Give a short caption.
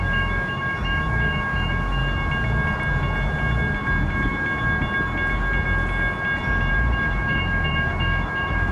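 Railroad crossing bells ringing steadily over a low rumble.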